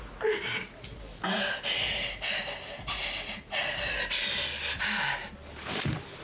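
A woman crying: a series of ragged, gasping breaths and sobs, with one sharper, louder sob about six seconds in.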